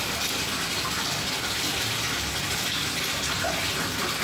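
Steady rushing noise like running water or rain, with a few faint ticks.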